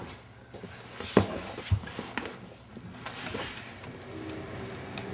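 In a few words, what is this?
scuffle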